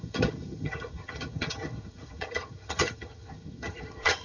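Clicks and knocks of a small metal camp stove and its grate being handled and set in place, at irregular intervals, with a sharp knock about three seconds in and the loudest near the end.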